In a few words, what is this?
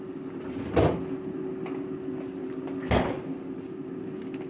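knock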